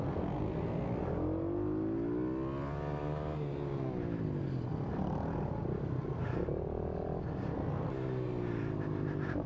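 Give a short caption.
Pit bike engine revving hard during a race, its pitch rising and falling again and again as the rider accelerates out of corners and shuts off into them.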